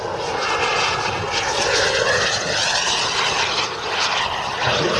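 RC model jet's small ATJ gas turbine engine running in flight: a loud, steady rushing noise with a faint whine that dips slightly in pitch, swelling about two seconds in.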